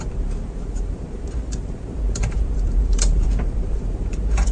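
Irregular light clicks and taps of a Dell Inspiron N5110 laptop's copper heatsink-and-fan assembly being seated back onto the motherboard by hand.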